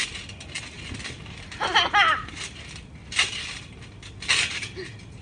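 Trampoline springs clinking and creaking with each bounce, about five times a second or so apart. A brief high-pitched cry about two seconds in.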